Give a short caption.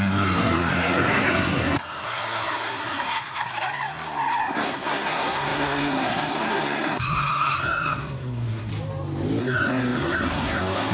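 Fiat 126p rally car's small air-cooled two-cylinder engine revving hard, its pitch climbing and dropping again and again through gear changes, with tyre squeal as the car slides through corners. The sound cuts abruptly from one run to another several times.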